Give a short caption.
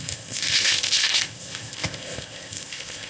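Fresh coriander leaves being cut with a knife and crushed by hand over a pot, heard as several short crisp crunching and tearing bursts.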